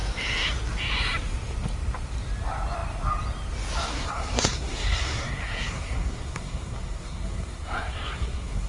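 Freight train wagons rolling past with a low, steady rumble, while a bird gives harsh cawing calls about six times over it.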